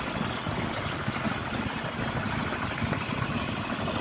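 A hand tractor's single-cylinder diesel engine running steadily as the tractor pulls its implement through a flooded rice paddy.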